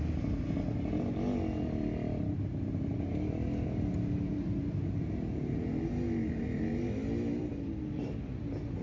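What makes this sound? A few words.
motorcycle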